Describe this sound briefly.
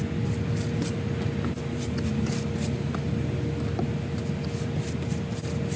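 Scratchy, uneven strokes and small clicks as a comb and gloved hands work bleach through wet human-hair bundles, over a steady low hum.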